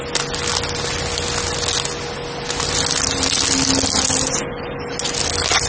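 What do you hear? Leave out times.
Sandpaper rubbed by hand over a carved Japanese red oak (akagashi) shift knob.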